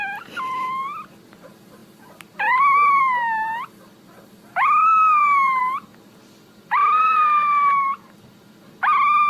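A small black-and-tan puppy howling: a string of high, drawn-out howls, each lasting about a second, coming about every two seconds, the first couple faint and the later ones louder.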